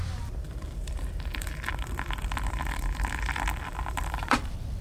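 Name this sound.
knock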